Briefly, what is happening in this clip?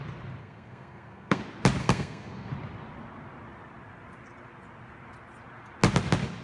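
Aerial firework shells bursting overhead.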